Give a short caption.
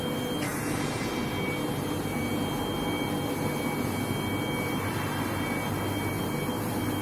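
Steel bar induction heat treatment line running: a loud, steady industrial hum with several constant whining tones above it, and now and then a brief rush of hiss.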